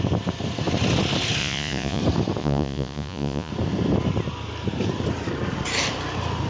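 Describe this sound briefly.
A motor vehicle's engine running steadily on the move, its hum holding one pitch with slight rises and falls, with wind buffeting the microphone.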